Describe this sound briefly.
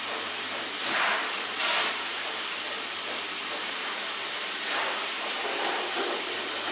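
Honey extractor running with a steady mechanical hum, and a few knocks and clatters of wooden honeycomb frames being handled.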